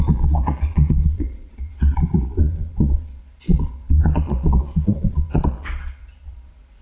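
Typing on a computer keyboard: quick bursts of key clicks with short pauses, stopping about five and a half seconds in.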